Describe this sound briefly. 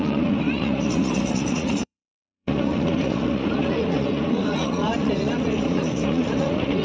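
Steady drone of a moving coach bus heard from inside the cabin: engine and road noise.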